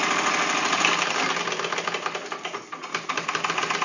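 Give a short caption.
A 1-inch scale Markie live-steam model traction engine running in gear, its cylinder making a fast, even chatter of exhaust beats with steam hiss.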